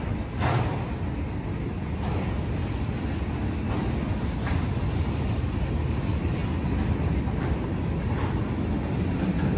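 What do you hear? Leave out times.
Freight train cars rolling past with a steady rumble, wheels clacking over rail joints.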